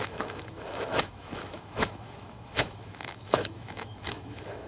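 An irregular series of short, sharp clicks and light knocks as a semi truck wheel hub is pushed and pulled on its spindle to check wheel bearing end play.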